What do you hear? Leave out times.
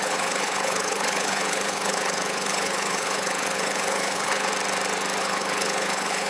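Small engine in standard trim, without HHO, running steadily under a constant electrical load of about 350 W, at a fixed set RPM.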